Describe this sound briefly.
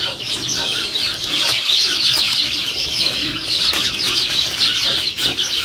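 Continuous dense high-pitched chirping from many small creatures, never pausing, with faint lower calls now and then.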